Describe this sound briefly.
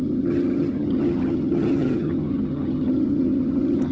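Dirt bike engine running under way, its pitch rising and falling again and again as the throttle is worked and gears change. A few brief bursts of noise cut across it.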